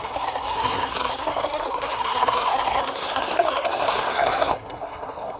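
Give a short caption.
Electric drive motor and gearbox of a homemade 1/10-scale RC dump truck whining as it drives loaded with mangoes, the pitch wavering with the load.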